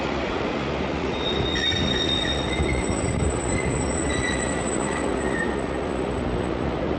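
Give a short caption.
Slow-moving train rumbling through the station.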